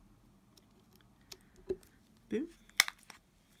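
Small handling sounds of diamond painting: a few light clicks as drills are placed with tweezers, then a sharp click about three seconds in, followed by a couple of smaller taps.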